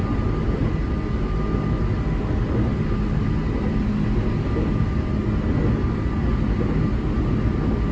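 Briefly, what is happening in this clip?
Electric commuter train running steadily on the track, heard from inside the driver's cab: a continuous, even rumble of wheels and running gear, with faint steady high tones over it.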